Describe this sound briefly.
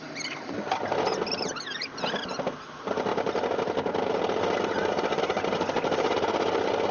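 Metal shopping cart rolling over a tiled supermarket floor, heard from the cart itself: its wheels and wire basket rattle in a dense, even buzz.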